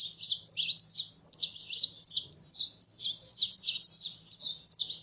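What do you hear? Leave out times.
Saffron finch singing: long, fast runs of high chirping notes.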